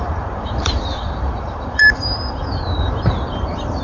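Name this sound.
golf club strike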